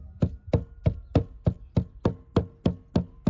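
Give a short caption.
Heavy cleaver chopping raw meat into mince on a thick wooden log-slice board.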